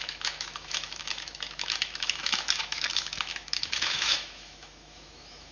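Packaging being handled, with a dense run of crinkles and small clicks that stops about four and a half seconds in.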